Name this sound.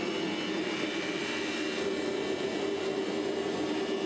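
furnace blower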